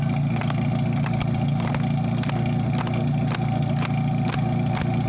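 Portable fire-fighting pump engine idling steadily, with hand clapping close by that comes faster near the end.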